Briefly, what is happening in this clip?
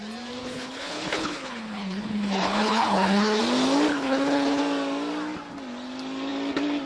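Rally car engines driven hard, revving up and dropping back through quick gear changes again and again.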